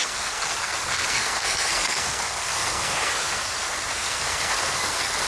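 Skis sliding over snow at speed with a steady hiss, pulled along by a dog.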